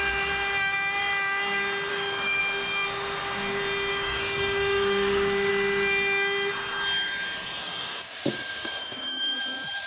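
DeWalt compact router running at full speed, its bit cutting along the edge of a hardwood cutting board: a steady high motor whine with cutting noise. The sound changes character about seven and a half seconds in.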